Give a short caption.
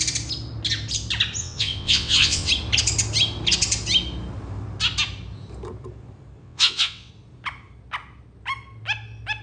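A caged long-tailed shrike (cendet), in moult, calling loudly in rapid strings of harsh, high notes.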